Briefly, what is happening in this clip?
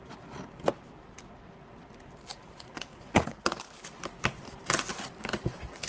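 A cardboard package and its packing being worked open by hand.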